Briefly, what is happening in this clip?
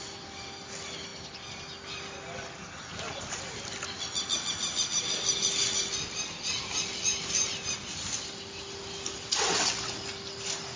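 Floodwater sloshing and splashing in several short swishes.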